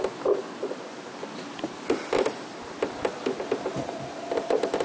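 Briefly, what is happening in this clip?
Irregular small clicks and taps of fingers gripping and pressing down a plastic shark fin antenna shell to set its adhesive on a car roof.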